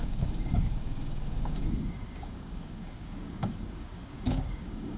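Car door being unlatched and swung open as someone climbs out of a small hatchback, heard as a few sharp clicks and knocks. A low rumble fades out about two seconds in.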